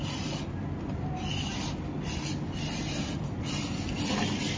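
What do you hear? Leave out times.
Carpet edge being rubbed and pressed into a metal edge strip by hand.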